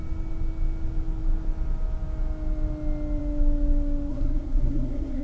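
Radio-controlled model airplane's motor and propeller droning as one steady tone, its pitch sagging slowly and then falling quickly near the end. Low wind rumble on the microphone.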